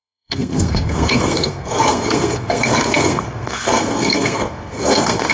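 A car's turning front wheel hub and CV axle making a weird noise: a rough rubbing and scraping that comes back about once a second, from a part rubbing as the assembly turns, with a smell of rubber.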